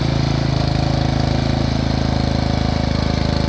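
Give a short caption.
Mountfield MS 07 two-wheel walking tractor's petrol engine idling with a rhythmic putter.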